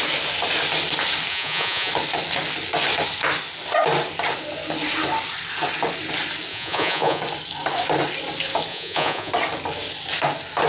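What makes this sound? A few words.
stirring pan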